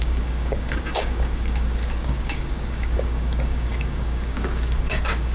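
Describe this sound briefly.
A baby chewing and smacking on chips and peas, with scattered sharp clicks and taps of mouth and fingers on food and the plastic high-chair tray. A steady low hum runs underneath.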